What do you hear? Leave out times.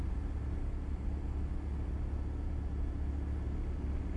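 Royal Enfield 650 parallel-twin motorcycle engine running at a steady cruise, with wind rushing over the helmet-mounted microphone.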